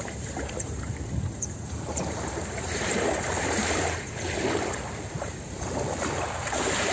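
Small waves lapping and washing over a pebble beach, the wash swelling and easing every second or two, with a few faint ticks from the stones.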